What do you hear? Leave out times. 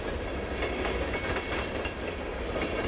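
Freight train of covered hopper and tank cars rolling past at a steady speed, with a continuous rumble of steel wheels on the rails and clacking over the rail joints.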